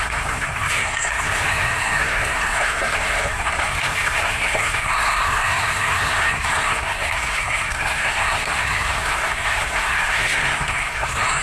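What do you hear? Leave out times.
Shallow stream running over rocks.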